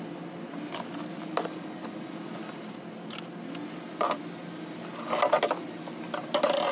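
Scattered plastic clicks and knocks as the funnel is lifted out of the oil filler neck and the oil filler cap is put back on, with the loudest cluster of clicks just before five and a half seconds in, as the cap is seated.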